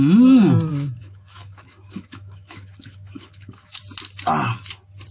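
A person's drawn-out wordless vocal sound, about a second long, rising then falling in pitch, followed by small crunches and clicks of chewing raw leafy vegetables, with a second short vocal sound near four and a half seconds in.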